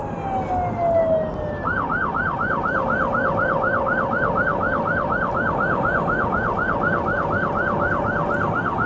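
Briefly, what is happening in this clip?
Police car siren.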